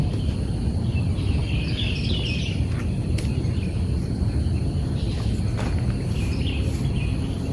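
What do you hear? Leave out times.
Open-air ambience: a steady low rumble with scattered short, high chirps from birds or insects, and a faint steady high tone.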